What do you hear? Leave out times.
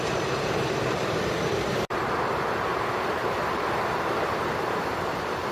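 Steady city street traffic noise.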